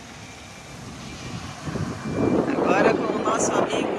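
Motorhome on the move: steady road and engine noise, getting louder about two seconds in.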